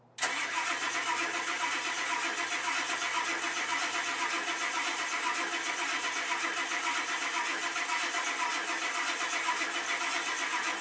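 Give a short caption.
1991 Ford F-250's 7.3-litre IDI diesel being cranked on the starter on a cold start.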